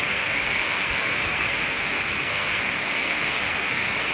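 Steady, even hiss of room noise picked up by a phone's microphone, with no other sound.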